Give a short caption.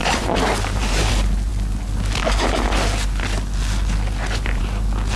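Soap-soaked foam sponges squeezed and kneaded by rubber-gloved hands in a basin of sudsy water.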